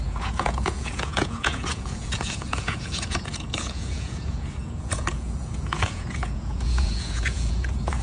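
Hands handling a Quad Lock phone case and its paper and cardboard packaging: scattered light clicks, taps and rustles, the sharpest a click just under one and a half seconds in.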